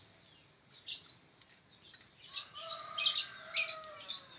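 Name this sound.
bird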